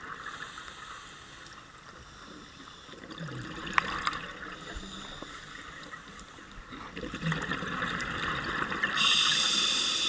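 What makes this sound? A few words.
scuba regulator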